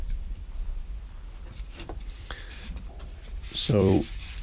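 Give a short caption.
Light clicks and knocks of a wooden model cradle and a balsa model fuselage being handled on a workbench.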